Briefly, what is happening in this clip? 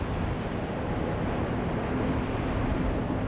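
Snowmobile running steadily at cruising speed, its engine and track noise mixed with a heavy rush of wind over the microphone.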